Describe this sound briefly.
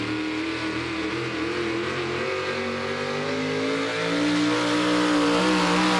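A modified 4x4 pulling truck's engine running at the line.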